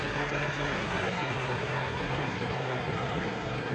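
Tractor engine running steadily, its pitch stepping down about one and a half seconds in as the revs drop.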